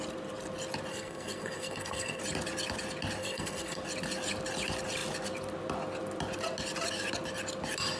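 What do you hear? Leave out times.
Metal spoon stirring a thick sauce in a ceramic bowl: continual scraping and clinking against the bowl.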